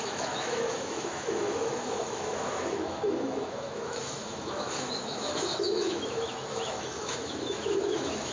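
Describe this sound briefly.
Feral pigeons cooing, low soft calls repeated several times.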